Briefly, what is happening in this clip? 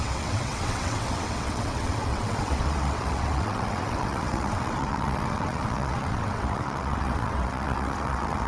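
Stopped BNSF grain train of covered hoppers giving a steady low rumble.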